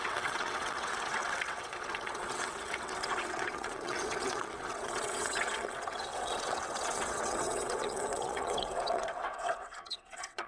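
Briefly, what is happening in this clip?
Molten silver pouring into a bucket of water.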